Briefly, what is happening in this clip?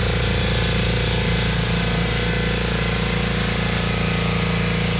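Lombardini 8 hp single-cylinder engine of a Valpadana walk-behind tiller, running steadily at idle.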